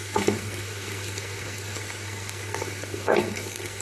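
Raw beef chunks sizzling in hot oil in a clay handi as they start to fry, a wooden spoon stirring them with a few knocks against the pot, the loudest about three seconds in.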